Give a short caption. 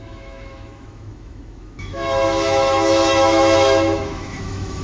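Freight locomotive air horn sounding close by.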